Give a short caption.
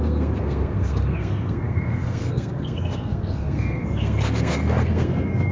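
Outdoor ambience.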